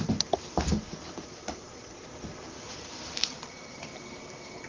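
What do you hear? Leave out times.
Two cats wrestling.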